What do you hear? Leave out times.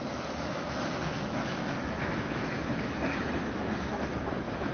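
Freight train of railway tank cars rolling past: a steady rumble of steel wheels on rail, with repeated clicks as the wheelsets cross rail joints.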